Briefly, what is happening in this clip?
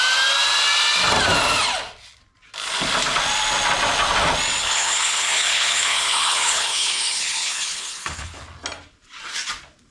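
Corded electric drill boring deep into the edge of a hardwood slab. It runs in several long stretches.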